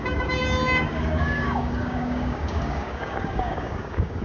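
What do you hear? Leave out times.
Street scene with a steady low engine rumble and distant voices calling out.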